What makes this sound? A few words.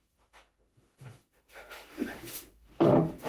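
mallet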